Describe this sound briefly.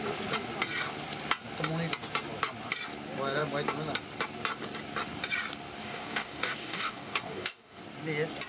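A metal spatula scraping and clicking rapidly against a hot iron tawa as eggs are chopped and stirred, over the sizzle of the eggs and fish frying.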